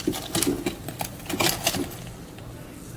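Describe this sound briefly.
Metal fork clinking and scraping against the air fryer basket and the chicken wings as they are turned, in several short bursts of clatter.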